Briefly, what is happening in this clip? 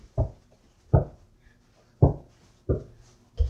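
Mini basketball being dribbled on the floor.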